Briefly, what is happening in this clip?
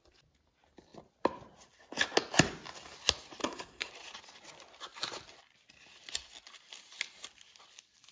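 Plastic bags and cardboard packaging crinkling, rustling and tearing as new motorcycle parts are unwrapped, in irregular spells.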